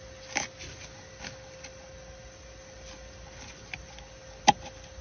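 Small plastic clicks and knocks of a wiring connector being pushed onto a BMW E90's ABS/DSC control unit: a few light ones, then one sharp click near the end. A faint steady hum runs underneath.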